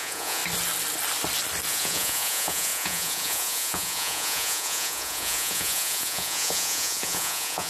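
Raw lean ground chicken sizzling in hot oil in a nonstick frying pan, the sizzle growing louder about half a second in as the meat is stirred. A wooden spatula scrapes and taps against the pan as it breaks up the meat, giving scattered sharp ticks over the hiss.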